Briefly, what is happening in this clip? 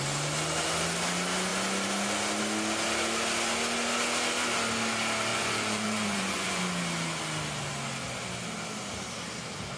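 Mercedes-Benz OM606 3.0-litre turbo-diesel straight-six on a chassis dyno, running a stage 1.5 tuned ECU.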